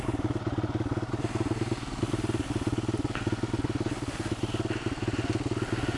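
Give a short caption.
Single-cylinder engine of a modified Hero Impulse trail bike with a big-bore kit, running at a steady idle with fast, even exhaust pulses.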